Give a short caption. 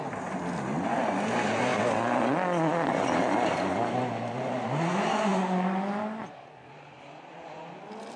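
Rally cars, among them a Mini John Cooper Works WRC, racing past one after another on a gravel stage. Their engines rev hard, with the pitch climbing and dropping at each gear change, and each car swells to its loudest as it passes.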